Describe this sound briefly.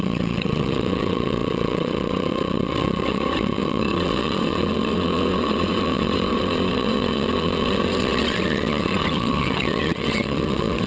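Go-kart engines running hard on an indoor track, the pitch climbing as the kart accelerates down a straight and dropping as it backs off into the corners, over and over.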